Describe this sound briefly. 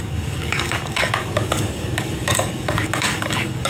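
A spoon stirring thick flour batter in a glass bowl, clicking and tapping against the bowl's sides in quick, irregular strokes.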